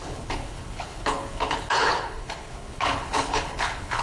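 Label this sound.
power drill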